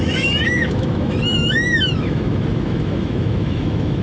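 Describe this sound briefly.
Airliner jet engines running steadily at climb power, heard from inside the cabin as a loud, even roar with a faint steady hum. About six short high cries that rise and fall in pitch break in over it at intervals.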